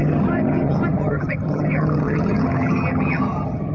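Street traffic: a motor vehicle's engine running close by as a steady low hum, with voices over it.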